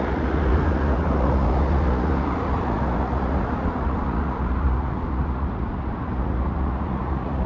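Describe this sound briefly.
City street traffic: cars and other vehicles passing, over a steady low rumble.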